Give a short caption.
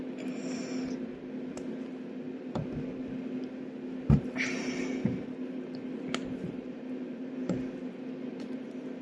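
Fingers breaking and crumbling a sandy toy treasure-dig block: scattered small ticks and taps of crumbs falling, a couple of brief gritty rustles and a few soft thuds, over a steady low hum.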